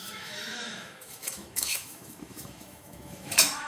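A wooden spatula and utensils clicking and knocking against a nonstick pan of milk, with a soft hiss in the first second and the loudest knock near the end.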